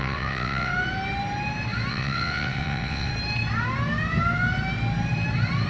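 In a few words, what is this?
siren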